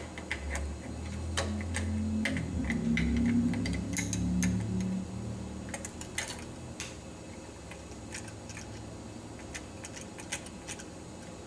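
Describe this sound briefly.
Small plastic clicks and taps of Lego pieces as the toy garbage truck's blue carts are handled and tipped over the hopper, irregular throughout.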